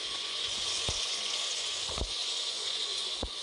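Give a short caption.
Soaked basmati rice sizzling as it fries in oil and ghee with onions in a steel pressure cooker pan.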